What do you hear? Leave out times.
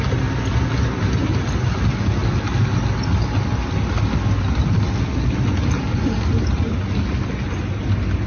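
Model freight train rolling past: a steady low rumble of its wheels running on the track as the locomotives and covered hopper cars go by.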